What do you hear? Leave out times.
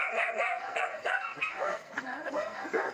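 Several puppies and young dogs yipping and whining in many short, overlapping calls, with a few barks mixed in.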